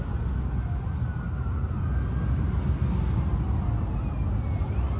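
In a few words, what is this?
police siren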